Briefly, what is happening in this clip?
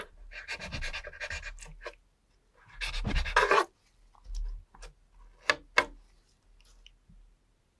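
A knife scraping and cutting on a wooden cutting board and wet handling noises as gloved hands work slimy live spoon worms (penis fish), in irregular bursts of scrapes and clicks.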